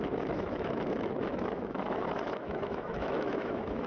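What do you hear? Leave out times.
Steady wind rushing over the microphone on the open deck of a moving ferry, mixed with the vessel's continuous noise underway.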